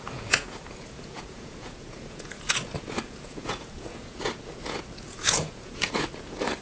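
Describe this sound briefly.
Close-up crunching and chewing of Flamin' Hot Cheetos and onion rings: a string of sharp, irregular crunches.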